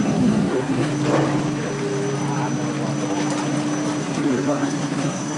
Vaxön-Tynningö-Bogesund-Granholmen, Vaxholm, Suecia - cableway at sea
Curiós transport marítim que es mou gràcies a un cable.
Curious shipping moving through a cable.
Curioso transporte marítimo que se mueve gracias a un cable.
Vaxholm, Sweden, 15 August 2016